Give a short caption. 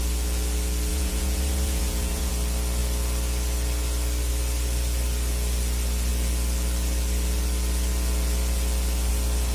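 Steady electrical hum with an even hiss over it, unchanging throughout. It is the background noise of a silent film's transfer, not sound from the filmed scene.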